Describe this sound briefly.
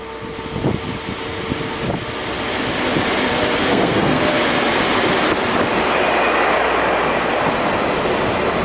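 Twilight Express sleeper train pulling into a station: a rumble of wheels on rails builds as the coaches roll past.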